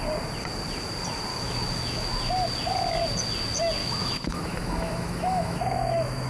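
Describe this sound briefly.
Spotted dove cooing.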